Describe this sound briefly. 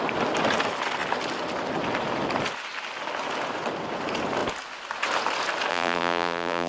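Mountain bike rolling down a rough trail: steady tyre noise over the ground with many small clicks and rattles, and wind on the microphone.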